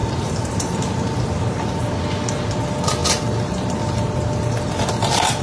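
Wet squishing and rubbing as hands clean fish in water at a sink, over a faint steady hum. There are a few short wet knocks, a sharper one about three seconds in and the loudest near the end.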